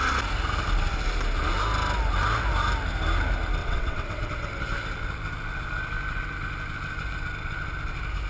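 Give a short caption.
Snowmobile engine running under the rider.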